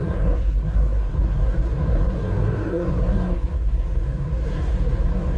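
Motorcycle engine accelerating: its pitch climbs steadily and drops sharply at gear changes, about half a second in and again about three and a half seconds in.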